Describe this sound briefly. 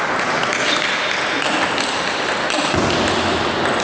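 Table tennis rally.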